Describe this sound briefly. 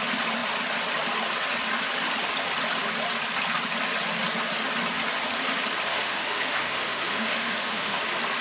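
Pumped pond water pouring steadily out of the perforated inlet pipe of a homemade fleece filter onto the fleece band, fed by an 8000-litre pump.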